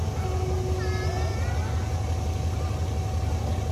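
Diesel engine of a standing passenger train idling: a steady low rumble with a constant hum above it.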